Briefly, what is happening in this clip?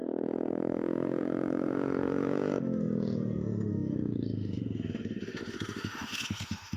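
An engine runs at a steady high pitch.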